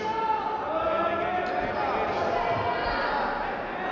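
Coaches and spectators shouting over a full-contact karate bout. Dull thuds of punches and kicks landing on the fighters come through underneath.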